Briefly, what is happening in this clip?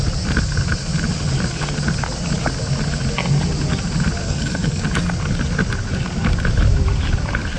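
Wind rumbling on the microphone of a camera carried on a moving bicycle, with a steady high hiss over it and scattered light clicks and rattles.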